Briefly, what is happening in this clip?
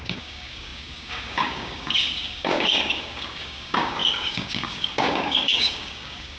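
Tennis rally on a hard court.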